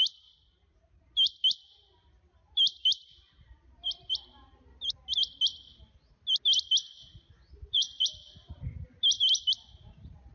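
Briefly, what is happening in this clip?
Rain quail calling.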